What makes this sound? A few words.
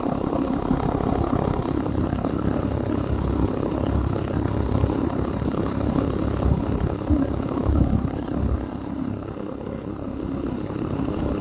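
air compressor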